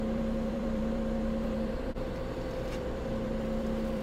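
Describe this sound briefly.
Hydraulic haul-out trailer and its tow vehicle running steadily under a catamaran as it is lifted, giving a steady engine and pump hum.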